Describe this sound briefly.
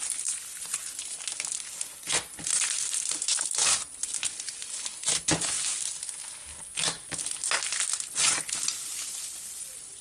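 Hands squeezing, stretching and kneading butter slime with crushed jelly cube slime mixed in. The result is irregular crunchy crackles and sharp pops as the squishy pieces inside are pressed and torn.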